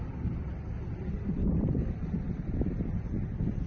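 Wind rumbling on the microphone, with a few louder gusts around the middle.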